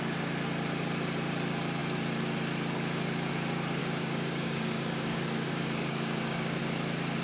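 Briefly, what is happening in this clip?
Woodland Mills HM130 Max portable bandsaw mill running at full throttle, a steady engine drone, as the sawhead is pushed along the track to cut a small log.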